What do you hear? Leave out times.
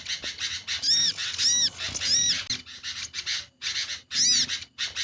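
Bird-lure recording of small garden birds calling over one another, a mix of olive-backed sunbird, common iora, bar-winged prinia and sooty-headed bulbul. Rapid, high, looping chirps repeat almost without pause, with a couple of brief breaks.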